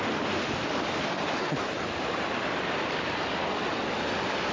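Surf washing onto the beach as a steady rushing noise, with wind buffeting the microphone. A brief low falling blip just under two seconds in.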